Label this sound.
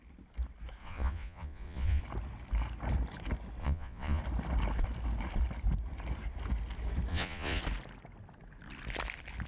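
water splashing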